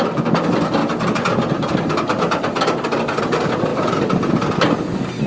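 Small boat's outboard motor running steadily, with wind on the microphone and a single knock about four and a half seconds in.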